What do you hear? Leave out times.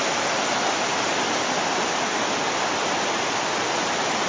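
Shallow river running over stones and small rapids: a steady, even rush of water.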